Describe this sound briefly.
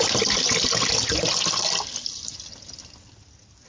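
Scattered knocks and clicks.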